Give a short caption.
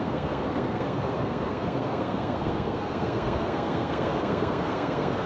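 Steady rush of wind and road noise from a BMW E46 330ci cruising at speed, with no distinct engine note standing out.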